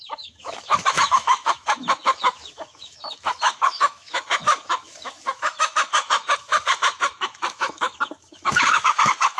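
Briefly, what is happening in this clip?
Chicks cheeping high and thin, over a broody mother hen clucking in fast runs that swell loud several times.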